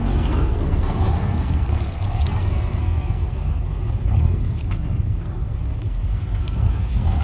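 Off-road vehicle engine running with a steady low rumble, with wind noise on the microphone and a few faint knocks.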